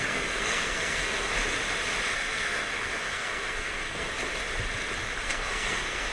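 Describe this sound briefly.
Whitewater of a river rapid rushing steadily over rocks.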